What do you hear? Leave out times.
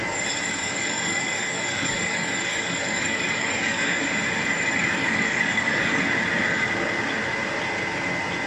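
Metal lathe running while the tool faces off a cylinder end plate.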